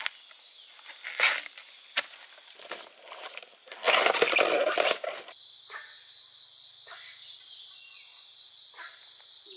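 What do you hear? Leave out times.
Insects droning steadily at a high pitch, with scattered sharp clicks and snaps.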